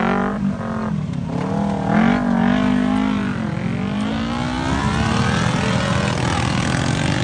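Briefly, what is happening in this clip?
Motor scooter engines running as a pack of riders pulls away and rides down the street.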